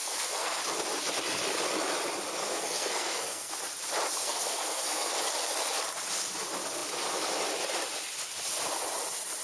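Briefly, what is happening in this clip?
Snowboard base and edges scraping over hard-packed snow on a fast run.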